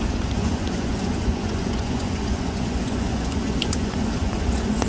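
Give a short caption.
Steady rain falling on wet leaves, with scattered sharp drop ticks, over the low, even rush of a flowing river.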